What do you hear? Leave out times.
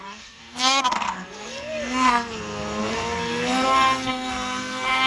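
Snowmobile two-stroke engine revving and easing off again and again as the sled ploughs through deep powder, heard at a distance.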